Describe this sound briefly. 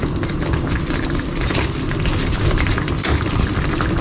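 Beans in tomato sauce simmering and sizzling in a frying pan while a spoon stirs and scrapes through them, with small ticks of the utensil against the pan.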